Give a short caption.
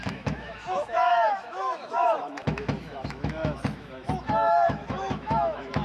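Shouting at a football match.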